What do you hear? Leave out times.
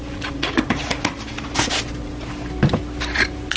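Small hard clinks, taps and knocks of kitchen utensils and containers as smoothie ingredients go into a blender cup.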